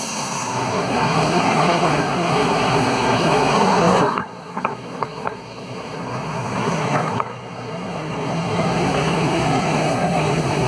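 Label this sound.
plasma cutter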